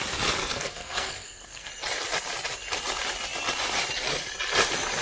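Thin black plastic bag crinkling and rustling as it is handled and worked open by hand, an irregular run of crackles.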